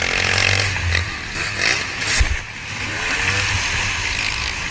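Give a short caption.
Motocross bike's engine heard from onboard during a race, revving up and down again and again through the gears as the throttle is worked.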